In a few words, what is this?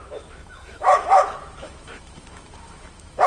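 dog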